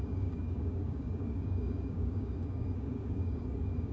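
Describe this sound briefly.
Steady flight-deck noise of a Fokker 100 airliner on approach with the landing gear down: an even low rumble of airflow and engines, with a thin steady high whine above it.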